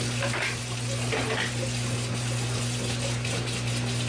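Kitchen faucet running steadily into a stainless steel sink during hand dishwashing, with two short bursts of scrubbing and handling of dishes about half a second and one and a half seconds in.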